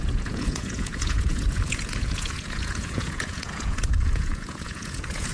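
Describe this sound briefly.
Wood campfire crackling under a frying pan, with scattered sharp pops and snaps throughout. A few low rumbles come and go.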